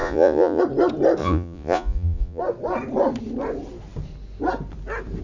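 A dog barking: a quick run of barks, another run a little later, then a few single barks.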